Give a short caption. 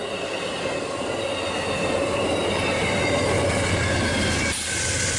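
Amtrak Genesis diesel locomotive sounding its multi-note air horn for a grade crossing as it approaches: a long blast, a shorter one.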